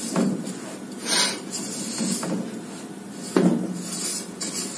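Silicone spatula stirring and scraping a thick mix of grated coconut, sugar and condensed milk around a metal pot, in irregular strokes with an occasional knock against the pot.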